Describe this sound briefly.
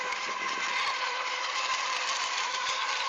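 Electric FSR-E class racing RC boats running on the water together: a steady, dense mix of motor whine and spray noise with no break.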